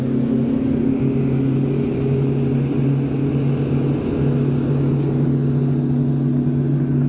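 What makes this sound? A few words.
trolling motor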